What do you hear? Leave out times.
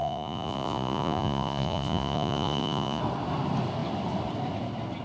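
Siemens Combino tram passing close by.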